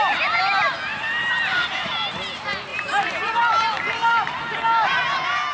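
Several people's voices shouting and calling over one another at a steady, lively level. The sound cuts off abruptly at the end.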